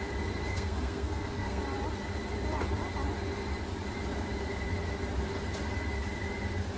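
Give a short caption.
Dough divider and its conveyor belt running: a steady mechanical hum with a low rumble and a thin, constant high whine.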